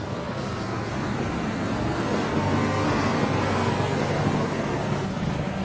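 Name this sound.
road traffic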